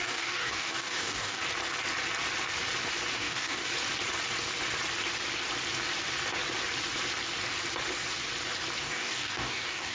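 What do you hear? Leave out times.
Boiled meat deep-frying in a pan of hot oil.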